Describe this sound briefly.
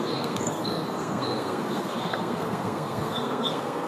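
Wind and rustling leaves in woodland with scattered high bird chirps.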